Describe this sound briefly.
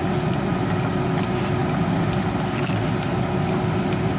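Small screwdriver tip clicking against the freshly desoldered pins of a 28-pin DIP chip on a circuit board, as each pin is pushed to break any leftover solder bond. About half a dozen sharp, scattered clicks over a steady low hum.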